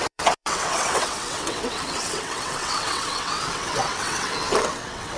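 About a second of sound chopped on and off about five times a second, then the steady sound of electric stadium RC trucks racing on a dirt track, their motors whining up and down in pitch.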